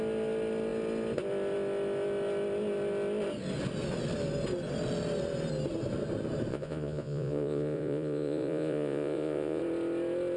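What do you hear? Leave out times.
Mini Cooper race car's engine at racing revs, heard from inside the cockpit.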